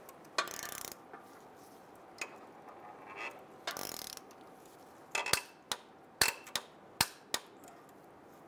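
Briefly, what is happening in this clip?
Torque wrench ratcheting in short bursts with scattered sharp clicks and metal clatter, as four exhaust nuts are tightened to 30 foot-pounds.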